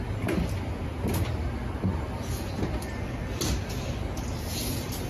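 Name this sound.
thumps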